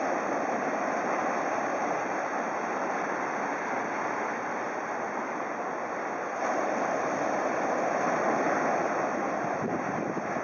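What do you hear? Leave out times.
Ocean surf breaking and washing in foam over a limestone rock shelf.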